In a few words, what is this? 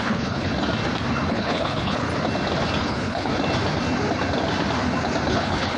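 freight train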